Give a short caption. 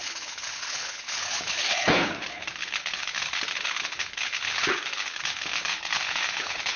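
A Judas' belt, a long string of small firecrackers, going off in a rapid, unbroken crackle of bangs.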